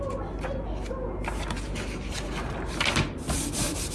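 Pages of a thick paperback book being flipped and riffled by hand, a crisp paper rustle that grows louder about three seconds in.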